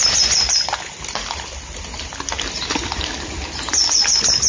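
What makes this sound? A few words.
songbird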